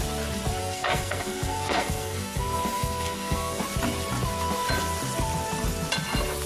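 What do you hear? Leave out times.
Chicken pieces with ground spices sizzling in butter in a pot while a wooden spatula stirs them.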